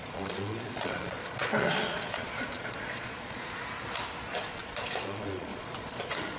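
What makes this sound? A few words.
plastic tray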